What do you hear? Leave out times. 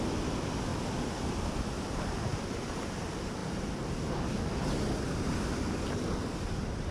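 Surf breaking and washing over coastal rocks, with heavy wind buffeting the microphone; the rush swells and eases.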